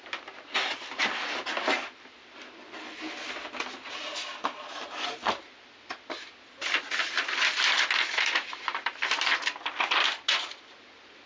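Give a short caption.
Cardboard box and its packing being handled: irregular rustling and scraping of cardboard, paper sheets and styrofoam inserts.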